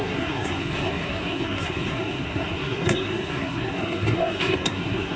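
Fish curry soup simmering in a pan, a steady hiss with a faint constant hum, and one light metal clink about three seconds in as fish pieces are laid into the pan with tongs.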